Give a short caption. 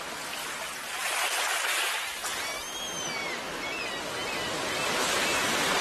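Ocean waves washing onto a shore.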